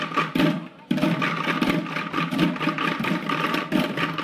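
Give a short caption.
Many children beating plastic buckets with drumsticks together, a dense rapid drumming that stops for a moment several times before carrying on.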